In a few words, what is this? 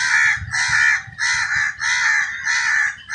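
crow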